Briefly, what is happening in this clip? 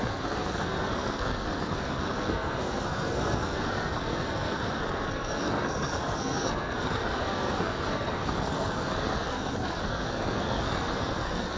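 Steady rush of airflow over an RC glider's fuselage and the onboard camera's microphone in gliding flight, with faint high whistles coming and going.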